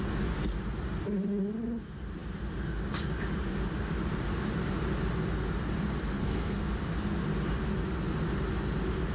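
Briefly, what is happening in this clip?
Steady running noise of a double-deck push-pull train heard from the driver's cab: a dense rumble of wheels on rails and the train underway.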